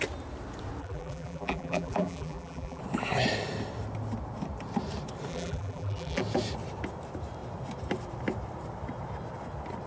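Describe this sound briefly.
Scattered light clicks and knocks of a screwdriver, screws and a plastic charger cover being handled as the cover screws are undone by hand.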